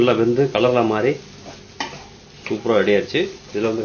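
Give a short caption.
Wooden spatula stirring and scraping chopped flat beans around a nonstick pan, in bursts of squeaky scraping strokes with short pauses, over the sizzle of the beans frying.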